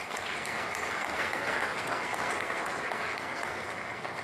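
Congregation applauding, starting all at once and tapering off near the end.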